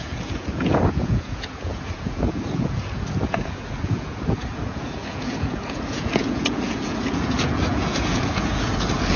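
Low rumble of road traffic that swells toward the end as a vehicle passes. Over it come a few light clicks of a plastic fork against a polystyrene chip tray, and a louder handling noise at the very end as the tray is handled.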